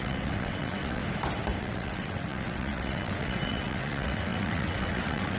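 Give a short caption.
Fire engines idling in the street, a steady low engine rumble.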